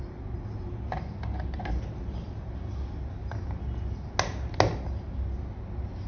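Hands handling a USB cable and a plastic plug-in power strip: light knocks and rustling, then two sharp plastic clicks less than half a second apart about four seconds in.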